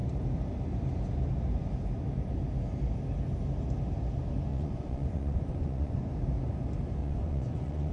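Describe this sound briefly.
Steady low rumble of an airliner's cabin noise, engine and airflow heard from inside the passenger cabin during the approach descent.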